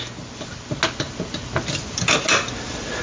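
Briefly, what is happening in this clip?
A few sharp metallic clicks and clinks as the brass nut and parts of an old sink pop-up drain are handled and unscrewed by hand, spread out over a quiet background.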